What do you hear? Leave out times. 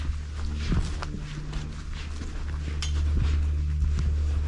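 Boots climbing the rungs of an aluminium extension ladder, a run of irregular knocks and clanks.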